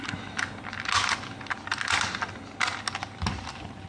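Plastic Square-1 puzzle being turned by hand: its layers snap and click against each other in quick, irregular taps, a few loud ones among softer clicks.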